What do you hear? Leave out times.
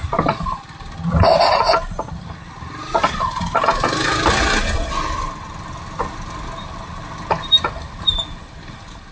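Yamaha sport motorcycle going slowly over a rough, broken dirt track.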